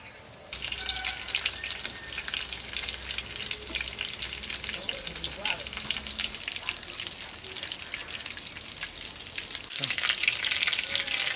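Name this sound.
frying food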